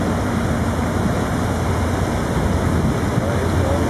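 Steady low rumble of boat engines mixed with the rush of churning wake water as a river cruise ship passes close alongside, with wind on the microphone.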